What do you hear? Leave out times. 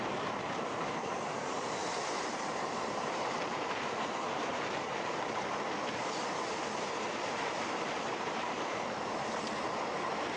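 Diesel-hauled train running along the line, heard from an open coach window just behind the locomotive: a steady rumble and clatter of wheels over the rail joints.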